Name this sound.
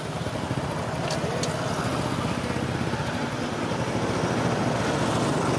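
motor vehicle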